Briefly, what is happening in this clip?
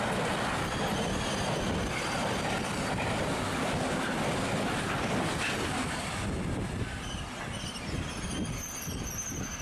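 Intermodal freight train of trailer-carrying wagons rolling past close by, a steady loud rumble and clatter of wheels on rail.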